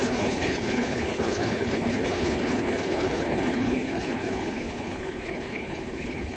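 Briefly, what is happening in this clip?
Indian Railways express train passing at speed.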